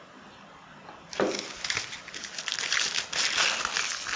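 Packaging wrap crinkling and rustling as a monitor sun hood is unwrapped by hand. It starts about one and a half seconds in, after a quiet moment.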